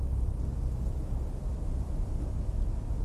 Tempelhofer Feld, Berlin - wind in birch tree, helicopter
wind in the birch tree, traffic hum, a helicopter.
(SD702, SL502 ORTF)
Deutschland, 25 October 2019, ~17:00